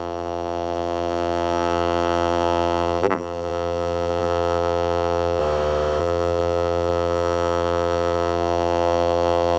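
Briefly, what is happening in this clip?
Pneumatic brad nailer firing sharp single shots into cedar boards, about eight spread through.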